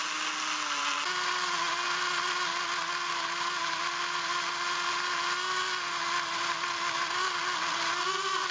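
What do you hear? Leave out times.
Small electric motor of a radio-controlled model car whining at full throttle while its tyres spin on asphalt, the car held in place by a chain in a burnout.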